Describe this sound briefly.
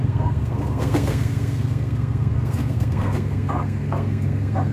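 A steady low hum.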